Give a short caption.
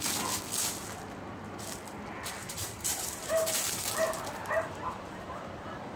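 A French bulldog moving about on loose gravel, with a series of short crunching, scuffing noises.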